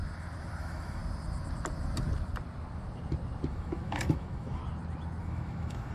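Steady low rumble of wind on the microphone, with scattered sharp clicks and knocks of a fishing rod and landing net being handled on a kayak as a redfish is netted. The loudest knock comes about three and a half seconds in.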